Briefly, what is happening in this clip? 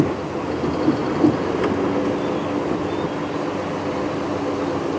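Open safari vehicle driving slowly along a rough dirt track: a steady engine hum with road and body noise.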